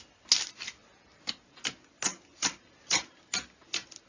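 Fingertips poking into a thick mound of slime, each press giving a short, sharp pop in a steady rhythm of about two to three a second.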